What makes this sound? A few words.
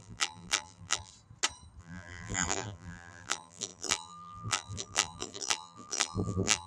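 metal tapping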